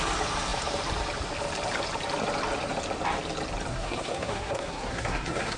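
Homemade coconut milk trickling and splashing into a pot of liquid as water is poured over grated coconut through a hand-held strainer.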